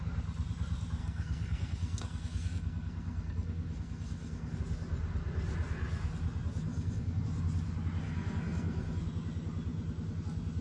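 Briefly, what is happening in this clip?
A small engine running steadily, a low, rapid, even pulsing.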